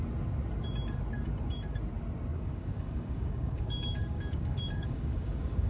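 Steady low rumble of a car's interior while riding, road and engine noise heard from the back seat. Brief high tones sound now and then over it.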